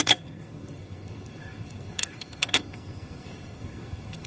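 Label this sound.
bolts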